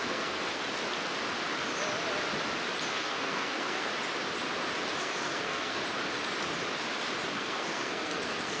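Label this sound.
goldcrest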